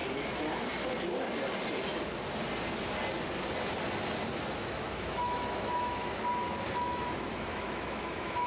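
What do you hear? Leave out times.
Interior sound of a MARTA subway car running along the track: a steady, loud rumble and rolling noise.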